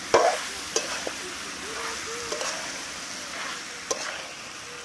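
Chicken and potato pieces sizzling in spiced oil in a large kadai while a metal spatula stirs them, with a few sharp clinks of the spatula against the pan, the loudest just after the start. This is the dry-frying (kosha) stage of a chicken curry, before any water is added.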